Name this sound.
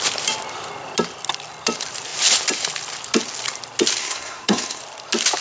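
axe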